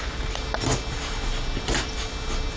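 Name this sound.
toy ball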